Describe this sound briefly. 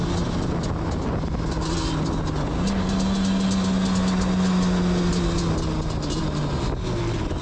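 Yamaha Banshee 350's twin-cylinder two-stroke engine under way, heard from on board the quad.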